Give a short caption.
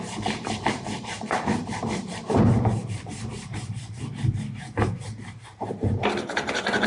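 A sponge scrubbing the black housing of an old Black & Decker drill in soapy water: irregular wet rubbing and scratching.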